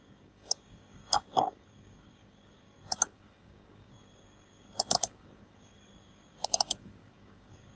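Computer mouse and keyboard clicks, short and sharp, coming in small groups of one to three every second or two as text is selected, copied and pasted.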